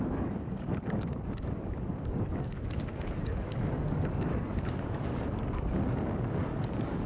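Mountain bike rolling fast down a dirt trail: a steady rumble of tyres on packed earth with wind buffeting the microphone, and frequent sharp rattling clicks from the bike over bumps.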